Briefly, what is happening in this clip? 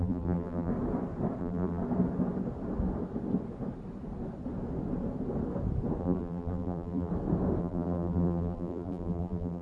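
Rolling thunder after a nearby lightning strike.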